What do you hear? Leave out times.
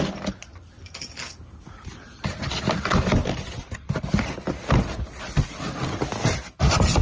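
Cardboard shipping box being torn open by hand: tape and cardboard ripping, flaps rustling, and crumpled packing paper crinkling, in irregular rips and rustles.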